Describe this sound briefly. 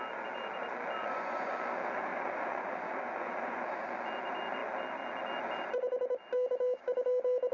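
SBE SB-36 HF transceiver receiving on the 20-metre band: a steady hiss of band noise with a Morse code (CW) signal keyed in runs of dots and dashes at one steady pitch, the hiss dipping each time the signal sounds. A fainter, higher-pitched CW signal comes and goes behind it.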